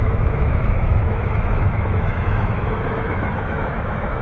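Double-stack container freight train rolling past, a loud steady rumble of wheels on rail.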